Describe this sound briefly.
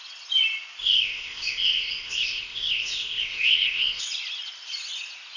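Small birds chirping, many quick high calls overlapping without a break.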